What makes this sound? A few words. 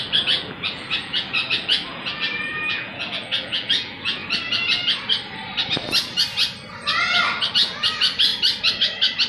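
bird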